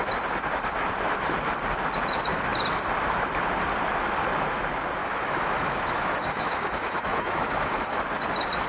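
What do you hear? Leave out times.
Eurasian wren singing.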